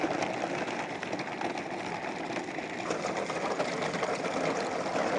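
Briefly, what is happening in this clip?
Plastic toy dump trucks' wheels rolling over muddy, stony ground: a steady gritty crackling and rattling.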